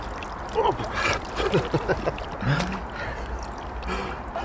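Water splashing and sloshing in a quick cluster of short strokes as a large carp is handled in the water for release, mixed with a few brief voice sounds.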